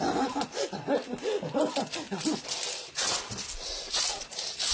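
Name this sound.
man's voice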